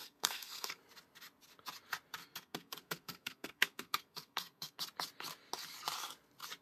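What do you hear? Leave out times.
Wooden spoon stirring dry chocolate cake mix in a small plastic bowl.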